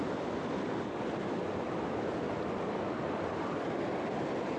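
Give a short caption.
Whitewater river rapids rushing steadily over boulders.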